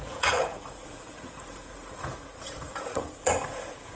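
Red silicone spatula stirring cooked beef mince and chili garlic sauce in a metal pot, the mince sizzling over the heat. Two sharper scrapes or knocks against the pot stand out, about half a second in and near the end, with a few lighter ones in between.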